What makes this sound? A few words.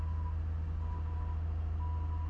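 reversing alarm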